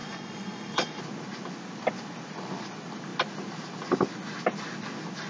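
A few light, sharp taps and clicks of a paintbrush dabbing against a stretched canvas: the loudest about a second in, then single taps and a quick pair spread over the next few seconds, against a faint steady hiss.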